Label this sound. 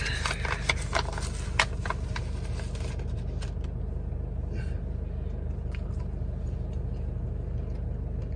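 chewing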